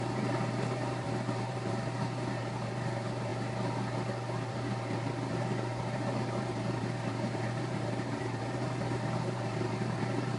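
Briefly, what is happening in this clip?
Steady low machine hum with an even hiss and a faint steady high tone, unchanging throughout: background room tone while a computer runs.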